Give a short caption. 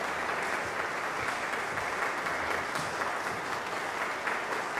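Audience applauding.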